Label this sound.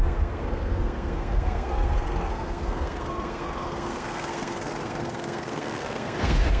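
rumble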